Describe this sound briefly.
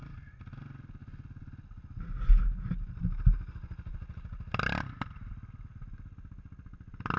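An ATV engine idling close by, with several heavy thumps and clattering knocks.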